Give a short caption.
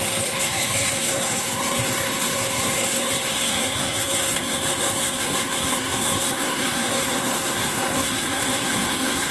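Bandsaw with a diamond-ground Fresh Cut blade running and ripping through hardwood, a steady whir and hiss of the blade in the cut.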